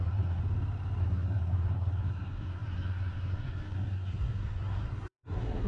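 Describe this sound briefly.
Royal Enfield Interceptor 650's parallel-twin engine running at a steady pace under way, with wind noise on the microphone.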